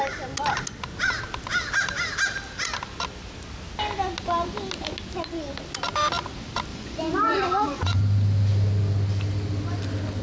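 Indistinct voices talking, with sharp clicks among them, then a steady low hum that begins abruptly about eight seconds in.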